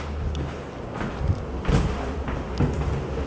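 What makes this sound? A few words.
door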